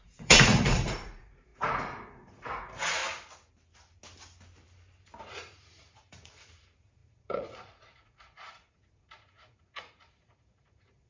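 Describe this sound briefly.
Knocking and scraping as things are handled and set down on a bare concrete floor.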